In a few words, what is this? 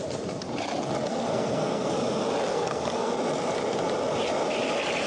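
skateboard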